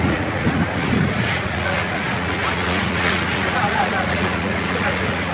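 Motorboat running steadily while underway: a constant low engine hum with wind and water noise over it, and people's voices in the background at times.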